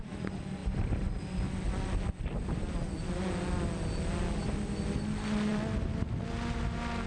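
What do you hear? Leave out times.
Camera quadcopter's motors and propellers whirring steadily, with wind buffeting the microphone; the pitch shifts up and down now and then as the drone manoeuvres.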